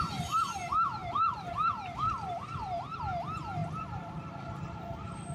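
A siren in a fast yelp, each call dropping in pitch, about two and a half calls a second, growing fainter through the second half. A low rumble runs underneath.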